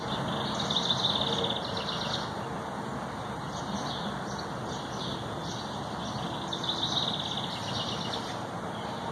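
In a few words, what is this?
bird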